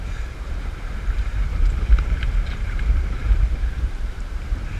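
Wind buffeting the camera microphone and water washing around a boat's hull at sea: a steady, gusty low rumble with a few faint ticks.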